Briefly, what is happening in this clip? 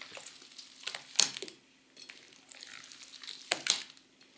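Hands squeezing, stretching and pressing a large, wet guar-gum slime, making irregular squelches, crackles and pops.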